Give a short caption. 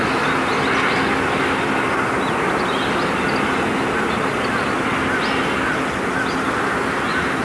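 Dockside ambience: a steady low mechanical hum under a broad rumble, with faint short bird calls over it.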